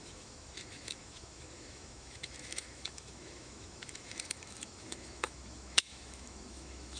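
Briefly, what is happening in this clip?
Small dry sticks handled and carved with a knife: irregular sharp clicks, snaps and scrapes of blade and wood.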